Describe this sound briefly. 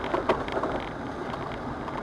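Jeep running as it drives over a muddy, rutted trail, heard from inside the cab, with frequent knocks and rattles from the rough ground.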